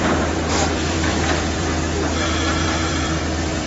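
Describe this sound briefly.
Steady hiss over a low hum from a standing steam train.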